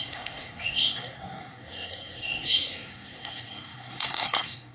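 A bird chirps twice in the background, short rising chirps. Near the end comes a quick run of sharp clicks, then one more: hard plastic toy pieces clicking against each other in the hand.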